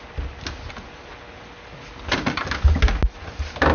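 Light clicks and knocks from a plastic cat flap with a dog's head through it, jostled as a cat paws at the dog. A few close together in the second half, with one sharp click about three seconds in.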